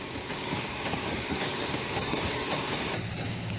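Concrete pump's engine running steadily while concrete is pumped through the hose, a steady mechanical hum that turns a little more tonal about two and a half seconds in.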